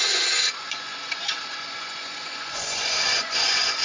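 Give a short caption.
A hand-held turning tool cutting into a block of wood spinning on a lathe, in a long run of short, repeated scraping strokes over the lathe's steady hum.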